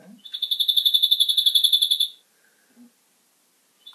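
Recorded bird call played from a tablet's speaker: a high, rapid trill of about ten pulses a second that swells in loudness for under two seconds and then stops, the same call starting again near the end.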